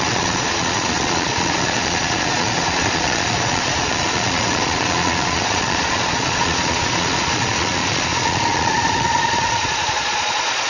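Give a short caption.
Stand-mounted electric diamond core drill running steadily, a high motor whine over grinding as its water-fed bit cuts into a tiled floor.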